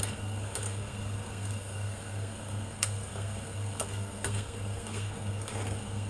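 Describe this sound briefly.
Glass-top electric cooktop humming.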